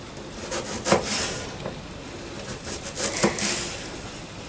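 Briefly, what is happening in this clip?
Kitchen knife slicing an onion on a wooden chopping board.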